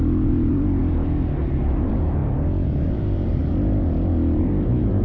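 Husqvarna dirt bike engine running at speed, its pitch rising and falling again and again as the throttle is opened and closed.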